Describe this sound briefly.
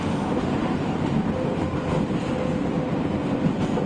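New York City subway train running on yard track: a steady rumble and clatter of steel wheels over the rails.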